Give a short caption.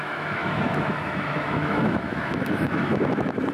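Boeing 737-800's CFM56 jet engines at low thrust, a steady whining hiss as the airliner taxis and turns.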